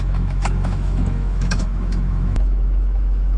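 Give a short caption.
Ford Super Duty pickup truck's engine running, heard from inside the cab.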